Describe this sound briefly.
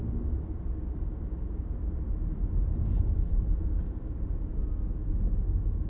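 Mercedes C 200 d's four-cylinder diesel engine and tyre rumble while the car is driven on country roads.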